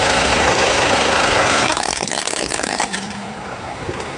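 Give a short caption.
Car tyre rolling slowly over plastic toy vehicles and crushing them, with the car's engine running.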